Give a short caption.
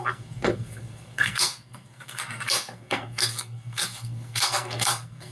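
Kitchen knife chopping pumpkin and carrot on a wooden cutting board: irregular sharp knocks of the blade striking the board, some in quick runs.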